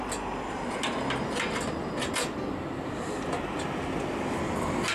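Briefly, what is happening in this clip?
Pliers gripping and levering a bent steel plate next to a bicycle's rear sprocket, giving about six short, sharp metal clicks at irregular moments over a steady background noise. The plate is being bent back because it rubs and stops the chain from turning.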